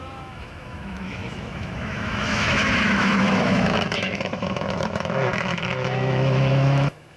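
A Subaru Impreza rally car's turbocharged flat-four engine, rising as the car approaches at full speed and loudest as it passes about two and a half seconds in. It crackles and pops as it goes by, then pulls away on a steady engine note. The sound cuts off abruptly about six and a half seconds in.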